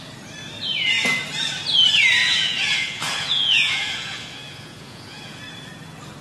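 An animal calling three times, about a second apart, in high cries that each slide down in pitch and then hold briefly, over faint softer chirping.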